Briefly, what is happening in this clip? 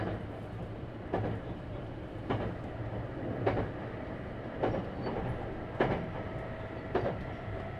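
Running sound inside the motor car of a 651-series electric express train in motion.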